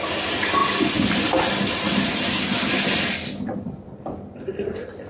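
Kitchen sink tap running steadily over hands being rinsed, shut off suddenly a little under three and a half seconds in; a few faint clicks and handling sounds follow.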